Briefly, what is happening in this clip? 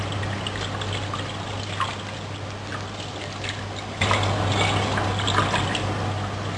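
Tap water running in a thin stream onto a raw whole chicken in a stainless steel sink, with wet splashing and small clicks as hands rub and turn the bird.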